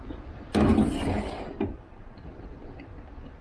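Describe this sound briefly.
Small clicks and rubs of a glass and plate being handled on a folding camp table.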